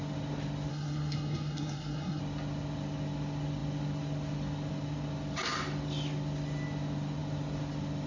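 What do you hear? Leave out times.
Steady hum of kitchen machinery.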